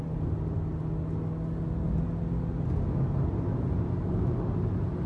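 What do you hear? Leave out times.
Mercedes-Benz C250 with a catless downpipe and full turbo-back exhaust, heard from inside the cabin accelerating hard at highway speed.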